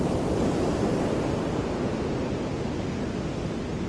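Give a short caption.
Ocean surf: a continuous rush of breaking waves that swells and eases slowly several times.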